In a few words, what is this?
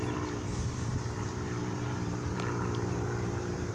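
engine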